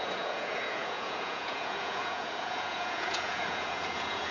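Steady drone of diesel trains running at a railway platform, with one sharp click a little past three seconds in.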